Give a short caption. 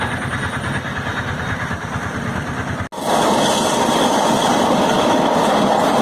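Passenger train running on the rails: a steady rolling rumble with clattering wheels and coaches.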